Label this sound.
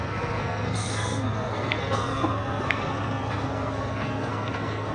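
bus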